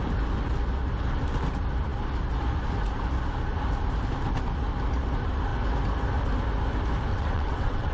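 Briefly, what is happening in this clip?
Steady, loud ride noise, heaviest in a deep rumble: wind and road noise on a camera carried along on a solo ride.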